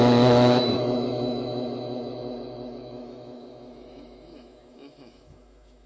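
A male Quran reciter's long held note through a loudspeaker system, cutting off about a second in. Its echo effect repeats and fades away over the next few seconds, leaving a faint steady hum.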